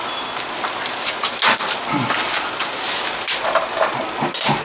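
Scattered clicks and knocks of metal clips and cable being handled while the leads of a battery-powered oxalic acid vaporizer are connected to a battery. The sharpest click comes about one and a half seconds in, and two close clicks come near the end.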